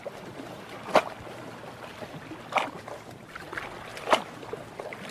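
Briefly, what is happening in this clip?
Water lapping over a steady wash.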